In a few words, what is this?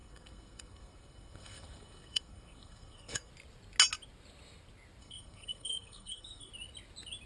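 lighter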